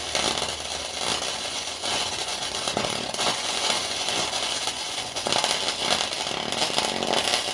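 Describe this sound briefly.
Flux-core wire-feed welding arc laying a bead on a steel mower deck.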